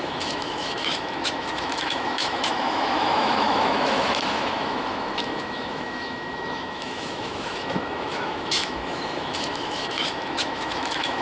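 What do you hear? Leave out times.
Knife cutting into a tuna head on a cardboard-covered board.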